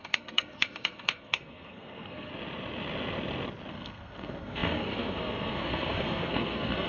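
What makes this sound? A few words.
blowtorch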